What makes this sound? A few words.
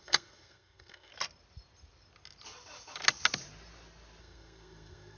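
rifle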